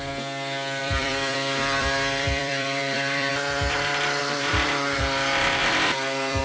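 Pneumatic reciprocating air saw cutting out rusted steel from a Toyota AE86 Trueno body panel: a steady buzzing, chattering note that shifts slightly about two thirds of the way through.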